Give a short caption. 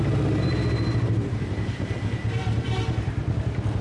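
Motorcycle engine running steadily as the bike pulls away and rides along a highway in traffic.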